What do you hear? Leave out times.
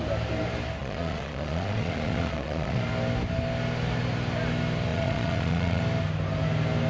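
A motor engine running steadily, its pitch shifting a little now and then.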